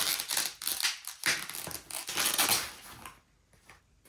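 Crinkling and rustling of the white packaging wrap as a new camera body is unwrapped by hand, with a few sharper crackles. It stops a little after three seconds in.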